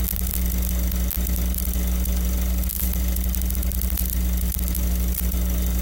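Steady electrical hum with irregular crackling clicks and pops, the static of an old film transfer with no recorded soundtrack.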